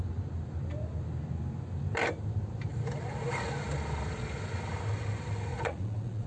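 Hyundai Ioniq's electric air-conditioning compressor: a sharp click about two seconds in, then a whine that shifts in pitch for about three seconds and is cut off by a second, smaller click, over a low steady hum.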